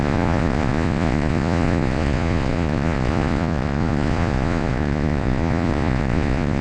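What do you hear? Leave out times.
Container ship's propeller wash churning and foaming: a loud, steady rush of turbulent water with a low hum underneath.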